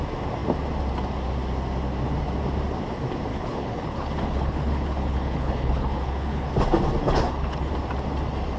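A 4x4 driving over a dirt trail: a steady low engine and drivetrain rumble, with a cluster of knocks and rattles about six and a half seconds in.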